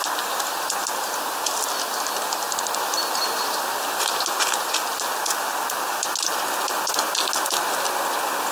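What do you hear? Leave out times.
A Eurasian nuthatch pecking at peanuts through a mesh feeder bag: irregular sharp taps and clicks, sometimes in quick runs, over a steady faint hiss.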